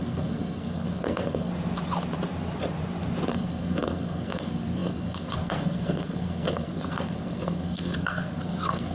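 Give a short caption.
A person chewing and biting into a burger and fries close to the microphone.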